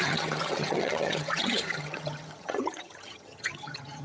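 Water splashing and trickling around a swimming Labrador puppy, busiest in the first couple of seconds and then dying down to scattered drips.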